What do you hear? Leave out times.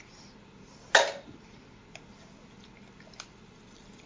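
A utensil mixing egg into flaked tuna in a plastic mixing bowl.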